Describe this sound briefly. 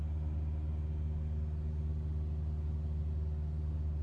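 Cessna light aircraft's piston engine and propeller droning steadily in cruise, heard from inside the cabin as a loud, even hum with a deep, unchanging pitch.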